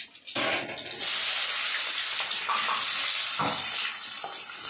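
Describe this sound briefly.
Light metal clinks and taps against an aluminium kadai.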